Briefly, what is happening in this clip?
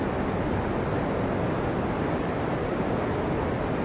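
Steady wash of ocean surf breaking on a sandy beach, with wind noise on the microphone.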